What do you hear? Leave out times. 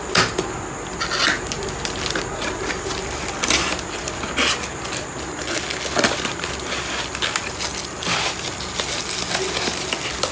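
Handling of a small cardboard box and plastic packaging: tape and a seal being picked at and torn off, with plastic crinkling and scattered sharp clicks and taps.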